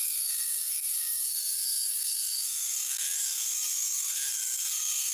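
Angle grinder with a thin cut-off disc cutting slits into a steel ring clamped in a vise: a high hissing grind over the motor's whine, which sags in pitch each time the disc bites into the cut and climbs back as it eases.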